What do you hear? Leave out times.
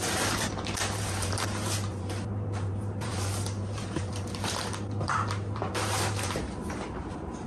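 Groceries being unpacked by hand: plastic shopping bags rustling and crinkling, with a scatter of sharp knocks as items are set down on a glass tabletop.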